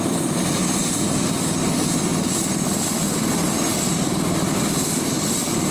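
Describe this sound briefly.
Helicopter running on the ground after landing, its main rotor turning: steady rotor noise with a high turbine whine.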